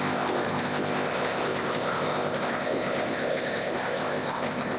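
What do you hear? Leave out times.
Custom Harley-Davidson's V-twin engine idling steadily.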